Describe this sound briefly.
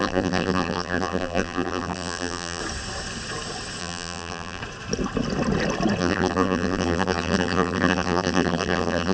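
Scuba breathing heard underwater through a diver's regulator.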